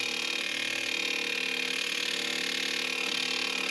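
Impact gun hammering steadily on the bolt of an on-car wheel bearing press, pulling a stubborn front wheel bearing out of its hub; the mechanic hears the gun starting to lock up against the resistance.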